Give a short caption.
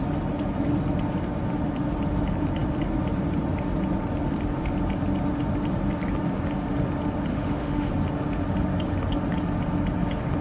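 A cat eating wet food from an open tin can: wet chewing and licking with small clicks, over a steady low hum.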